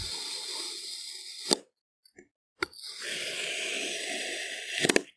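Kitchen knife slicing through crunchy kinetic sand, a gritty, crackly crunch. There are two cuts, each ending in a sharp click.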